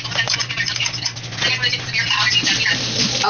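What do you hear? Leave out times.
Kitchen tap water running into a stainless steel sink while dishes are scrubbed with a dish wand and rinsed, with frequent clinks and knocks of dishes against each other and the sink.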